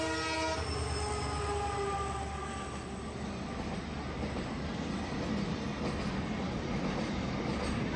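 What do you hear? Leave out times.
Diesel freight locomotive sounding its multi-tone horn in two long blasts.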